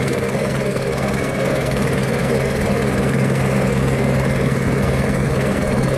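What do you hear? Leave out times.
Single-engine light helicopter running on the ground with its main rotor turning: steady turbine whine and rotor noise.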